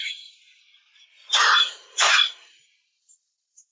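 A man coughing twice, two short harsh coughs about half a second apart.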